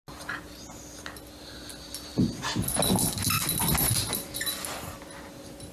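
A small dog vocalising in a dense flurry of short sounds for a couple of seconds around the middle, over a faint steady hum.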